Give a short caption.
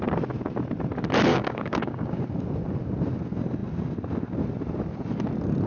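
Wind buffeting the microphone on a moving motorcycle, with the motorcycle running along underneath it.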